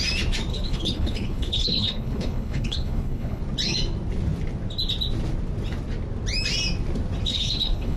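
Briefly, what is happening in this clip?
Red mosaic canaries in a flock giving short chirping call notes, scattered irregularly throughout, sometimes several in quick succession.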